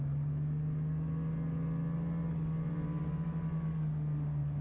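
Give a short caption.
Snowmobile engine running steadily under the rider, holding a near-constant pitch while cruising along the trail.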